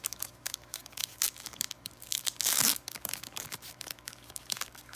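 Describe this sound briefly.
Foil wrapper of a Yu-Gi-Oh! booster pack being torn open and crinkled by hand.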